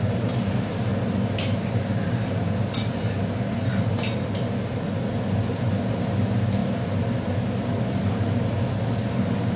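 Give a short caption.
Metal spatula knocking and scraping against a metal kadai while a thick pea curry is stirred: scattered sharp clinks.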